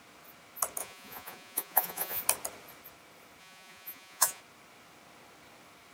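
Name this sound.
computer keyboard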